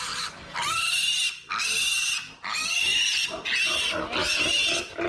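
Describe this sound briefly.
A piglet held upside down by its hind legs squealing in distress during castration.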